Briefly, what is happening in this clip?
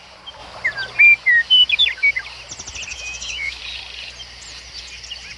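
Small songbirds singing.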